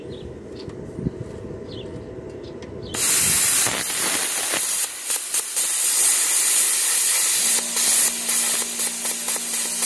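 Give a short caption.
Budget plasma cutter cutting through a steel car-frame bracket.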